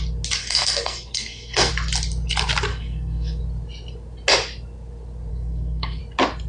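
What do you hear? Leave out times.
Plastic food packaging crinkling and rustling in irregular bursts as it is unwrapped and handled, over a steady low hum.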